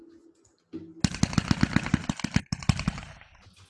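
A 76 Pro Line 13-shot FanSweep Photo Flash Bombard (25 mm) cake slice firing. About a second in comes a rapid string of sharp reports, several a second, which fades out over the last second, heard as the audio of the product's demo video.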